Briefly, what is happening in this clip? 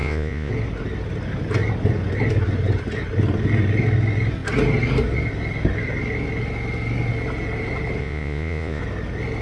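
Big adventure motorcycle riding on a gravel track, its engine note rising and falling with the throttle under heavy wind noise on a helmet-mounted camera. A few sharp ticks, like stones hitting the bike, come through.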